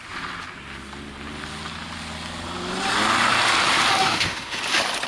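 Honda CRX rally car approaching on a gravel stage with its engine revs climbing, then sliding past close by in a loud rush of tyres and thrown gravel, followed by a few sharp clicks of stones.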